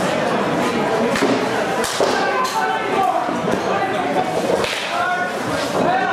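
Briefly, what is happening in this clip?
Rapier blades clicking against each other and swishing in a fencing bout, a string of sharp irregular strikes over the chatter of a crowd in a large hall.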